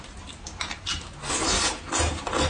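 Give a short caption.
Close-miked chewing of a mouthful of stir-fried greens.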